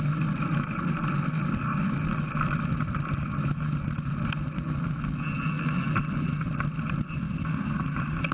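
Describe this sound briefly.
Steady, loud riding noise of a mountain bike on a dirt trail, picked up by an action camera on the bike or helmet: wind and the rumble of tyres and frame over the ground, with a few brief knocks from bumps.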